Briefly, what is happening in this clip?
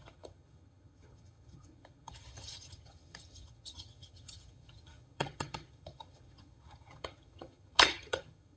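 Slime being worked by hand: irregular sticky pops and crackles as it is pressed, stretched and folded, a few sharp ones standing out.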